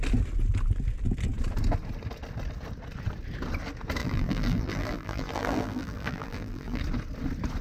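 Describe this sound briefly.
Specialized Stumpjumper Evo mountain bike riding down a rocky dirt trail: tyres crunch over dirt and loose rock, and the bike rattles and knocks over a steady low rumble.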